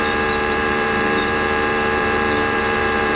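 Xiaomi 70mai portable 12 V tyre compressor running steadily with an even buzzing hum as it pumps a car tyre up to its preset 32 PSI.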